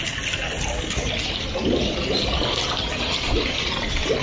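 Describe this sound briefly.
Water feature splashing steadily into a pond, a continuous hiss, with a low rumble beneath and a few small clicks.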